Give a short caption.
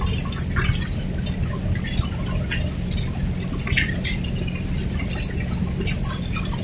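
Harbour water lapping and splashing in small irregular slaps, over a steady low drone.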